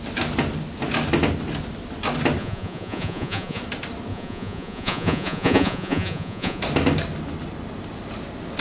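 A cat's claws scratching and catching on a window screen as it climbs, in irregular clusters of sharp clicks and scratches.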